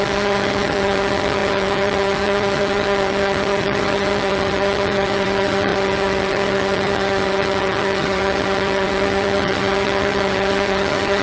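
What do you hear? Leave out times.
RCTimer 5010 630KV brushless outrunner motor and propeller of an FPV delta-wing plane in flight, heard through the onboard camera as a steady whine over wind rush.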